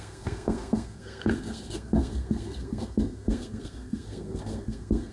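Marker pen writing on a whiteboard: a run of short, irregular strokes and taps.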